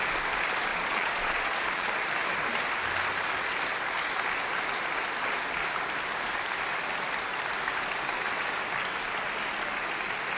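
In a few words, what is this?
applause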